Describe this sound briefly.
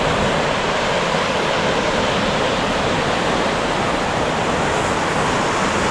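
Fast, shallow river rushing steadily over stones and gravel rapids.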